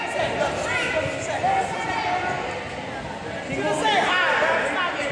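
Voices of spectators and young players chattering and calling out in a gymnasium with a hall echo, rising to a burst of higher, louder voices about four seconds in.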